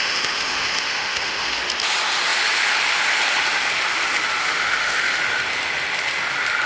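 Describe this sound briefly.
O-gauge MTH Big Boy model steam locomotive hauling a long freight train on three-rail track.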